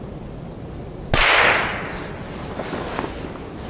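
A Korsar-1 firecracker exploding: one sharp bang about a second in, with a short echo dying away after it.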